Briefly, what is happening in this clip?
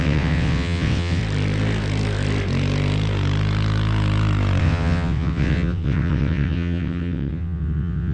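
Sport ATV engine running hard on a sand dune, the revs rising and falling.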